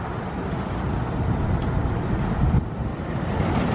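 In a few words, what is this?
roller coaster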